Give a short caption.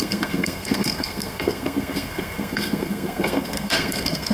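Screwdriver working the terminal screw of a wall switch, with the switch and its wires handled against a metal electrical box: scattered, irregular clicks, scrapes and small knocks.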